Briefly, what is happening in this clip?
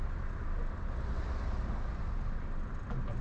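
A Renault Kangoo van's 1.4-litre, 75 hp engine running while driving, over a steady low drone of engine and road noise.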